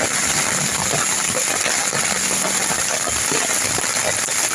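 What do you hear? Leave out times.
Steady rain falling, an even hiss with faint scattered ticks of drops.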